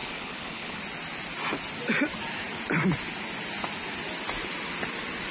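Steady rush of a shallow stream's running water, with two short human vocal sounds about two and three seconds in.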